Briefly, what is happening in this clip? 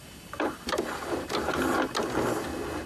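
Scattered light clicks and a faint mechanical whirr from a Janome 5060 QDC sewing machine's needle mechanism being handled and moved while it is oiled.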